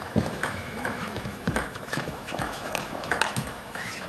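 Table tennis rally: the celluloid ball clicking off the rackets and bouncing on the table, a string of sharp clicks at uneven intervals about a quarter to half a second apart.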